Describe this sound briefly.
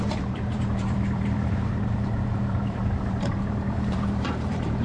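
Fishing boat's engine running steadily, with a few sharp knocks and clicks scattered through.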